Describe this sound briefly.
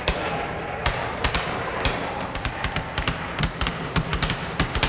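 Several basketballs being dribbled on a hardwood gym floor.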